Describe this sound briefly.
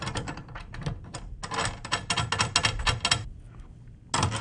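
Steel tension rods being spun by hand into the lug casings of a 16-inch floor tom, making rapid fine metallic clicking of the threads.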